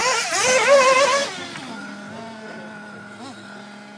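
Agama radio-controlled buggy's motor revving high with a wavering pitch, then dropping after about a second and a half to a lower, quieter steady drone, with a short blip of revs near the end.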